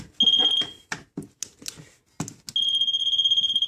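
Hydrosensor II moisture meter on a probe pole giving a steady high beep: a short beep about half a second in and a longer one from near three seconds on, the meter's signal that the drywall it touches is wet. Between the beeps come a series of sharp clicks and taps.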